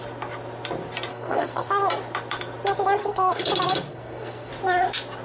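Wooden spoon stirring and scraping around a skillet of melting butter and garlic, with light knocks of the spoon against the pan. Voices talk briefly at times.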